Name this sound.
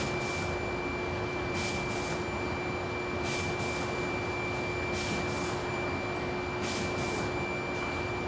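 factory machinery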